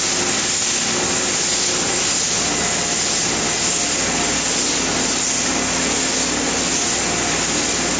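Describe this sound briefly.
Windshield wipers sweeping back and forth over a frost-glazed windshield while heated washer fluid sprays, the blades rubbing across the ice in repeated strokes. Underneath is a steady, loud rushing hiss with an engine running.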